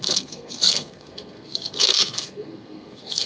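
Four short scratchy rustling noises, spaced about a second apart, with no voices in between.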